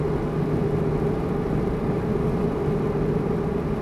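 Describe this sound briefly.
A car's engine and road noise heard from inside the cabin while it cruises at a steady speed: an even, unchanging drone with no revving or gear changes.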